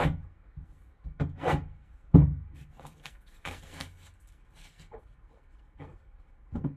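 Plastic shrink wrap on a trading-card box being cut and pulled off, giving crinkling, swishing rustles, with knocks and thumps as the box is handled. The loudest is a sharp knock about two seconds in.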